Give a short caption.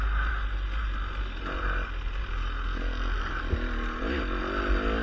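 Dirt bike engine running under load on a trail ride.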